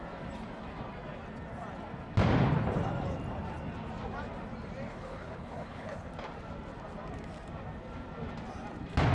Piazza S.Giovanni
People are screaming against police throwing tear gases